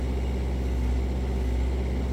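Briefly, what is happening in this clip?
Kubota L48 tractor-loader-backhoe's four-cylinder diesel engine running steadily while the backhoe digs at a stump.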